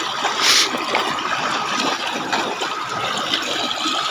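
Shallow water lapping and trickling at the shoreline as a hooked carp is led to a landing net, with a short splash just under a second in.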